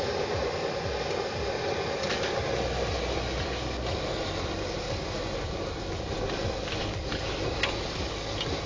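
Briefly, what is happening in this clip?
Gas wok burner of a hawker stall running at full flame, a steady rushing noise under a wok of frying rice vermicelli.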